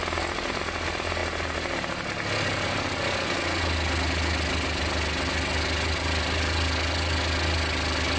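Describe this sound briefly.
Honda NS250F's two-stroke V-twin running with its air box off, breathing through the open carburettor bellmouths.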